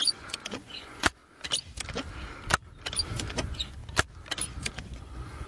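Handling clicks and clacks from a Benjamin Sheridan Blue Streak .20 multi-pump air rifle as its action is worked and its pump lever swung open to charge it: a dozen or so sharp metallic clicks, irregularly spaced.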